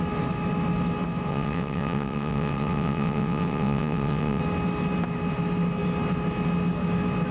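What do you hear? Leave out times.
Airbus A320 jet engines at idle during taxi, heard inside the cabin: a steady low hum with several steady whining tones over a broad rush.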